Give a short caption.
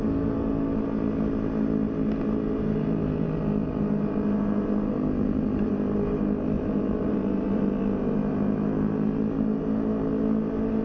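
Kawasaki ZX-6R 636 inline-four engine heard from the rider's seat, running at steady cruising revs.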